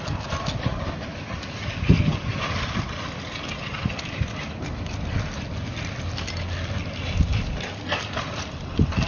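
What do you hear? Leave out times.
Lego train running on plastic track, its wheels clicking and clattering irregularly.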